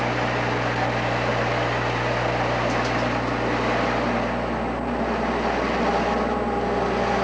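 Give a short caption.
Engine lathe running with its chuck and workpiece spinning, a steady hum.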